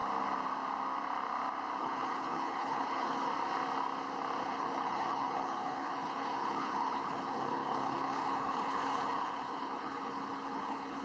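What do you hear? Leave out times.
Engine of a boom-mounted tree-trimming machine running steadily while it works storm-downed trees, giving an even mechanical drone.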